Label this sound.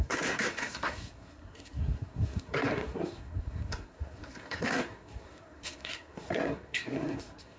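plastic chair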